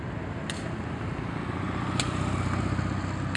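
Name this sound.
shuttlecock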